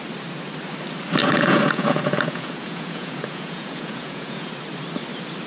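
A burst of rustling and knocking, about a second long, from clothing and the chest-mounted camera harness as the spinning rod is swept up in both hands, ending in a sharp click. Before and after it there is only a faint steady outdoor hiss.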